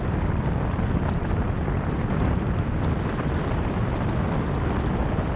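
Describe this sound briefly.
Steady low rumble of wind buffeting the microphone and tyre noise from a car driving at road speed, without a break.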